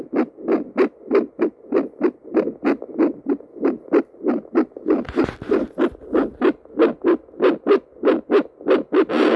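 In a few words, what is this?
heartbeat doppler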